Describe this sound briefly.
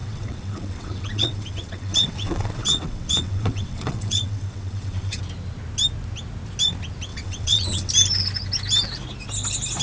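Small aviary finches chirping.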